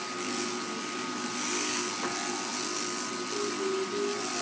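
Electric sheep-shearing handpiece buzzing steadily as it cuts through a thick fleece, with a high hiss that swells and fades every second or so.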